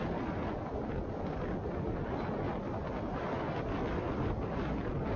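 Steady rushing of wind and road noise from a car driving at speed, with wind blowing over the microphone.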